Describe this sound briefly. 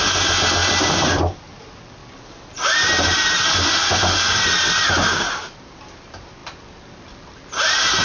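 Cordless drill spinning the Carboy Cleaner's shaft and pads inside a glass carboy that holds a little water.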